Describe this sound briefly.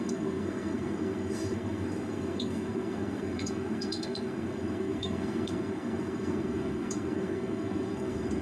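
A steady low rushing noise throughout, with a few scattered light clicks.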